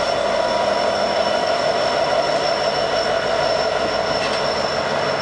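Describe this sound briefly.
Union Pacific diesel locomotives at the tail of a freight train passing close and drawing away, with steady rail and engine noise and several high, held wheel-squeal tones over it.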